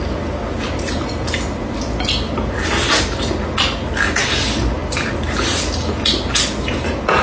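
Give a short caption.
Close-up eating sounds of a braised pig's trotter being gnawed and chewed.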